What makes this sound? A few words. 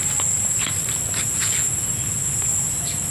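rooster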